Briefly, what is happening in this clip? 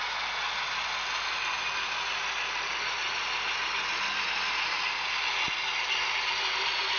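HO scale model diesel locomotive running along the track: a steady mechanical whirr of the motor and gears with the wheels on the rails.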